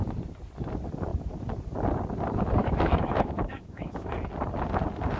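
Gusty wind buffeting the microphone, with a louder gust from about two to three and a half seconds in.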